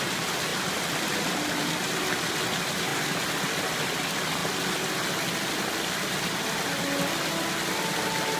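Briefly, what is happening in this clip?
Small forest stream pouring over a low rock ledge in a little cascade: a steady rush and splash of falling water.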